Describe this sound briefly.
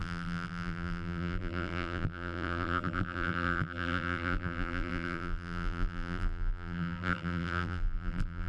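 Racing quad's engine at full racing pace, heard from on board, its revs rising and falling again and again, with brief drops as the throttle is shut and reopened.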